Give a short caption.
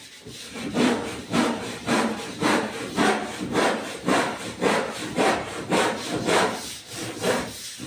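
Hand sanding of a wooden door panel with sandpaper.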